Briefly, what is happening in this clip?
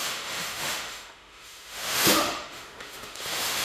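Rustling and rubbing of the deflated inflatable paint booth's fabric being handled and stuffed into its storage bag, in uneven swells.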